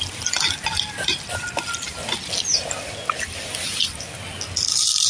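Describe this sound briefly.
Hands mixing rice and curry on steel plates.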